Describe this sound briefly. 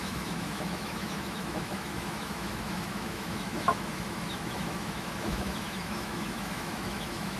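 Chickens clucking a few times over a steady low hum.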